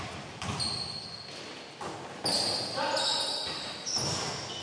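Basketball game in a gym: a ball bouncing on the court, short high sneaker squeaks and players' voices, echoing in the large hall.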